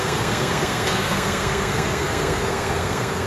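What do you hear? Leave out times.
Wuppertal Schwebebahn suspension railway car running along its overhead steel rail into a station and stopping, steel wheels squealing on the rail.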